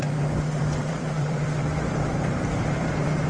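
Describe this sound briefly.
CAT diesel engine of a McCloskey S190 tracked rinser screener running steadily.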